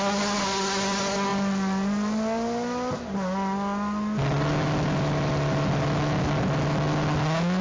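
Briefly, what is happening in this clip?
Rally car engines held at high revs on a stage start line, the revs climbing, holding and dipping again as the drivers blip the throttle.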